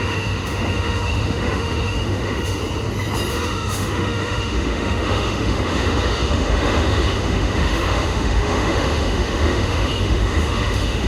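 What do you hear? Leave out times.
Amtrak Auto Train's horn finishing its crossing signal.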